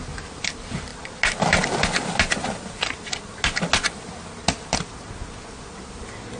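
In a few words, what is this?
beehive frame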